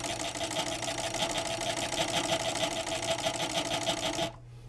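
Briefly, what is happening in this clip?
Fur sewing machine with twin disc feeds stitching a shearling seam at a fast, even rate.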